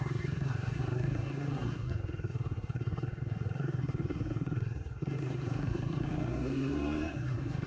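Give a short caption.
Motor vehicle engine running steadily under load on a hill road.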